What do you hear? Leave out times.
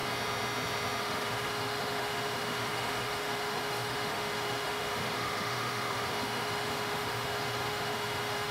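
Steady electrical hum with a faint high whine, unchanging throughout.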